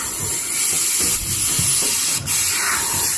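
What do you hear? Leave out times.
Automatic KN95 mask production line running: a steady rush of machine noise.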